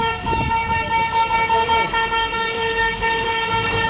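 A vehicle horn sounding in one long, unbroken honk at a steady pitch, over the low rumble of street traffic.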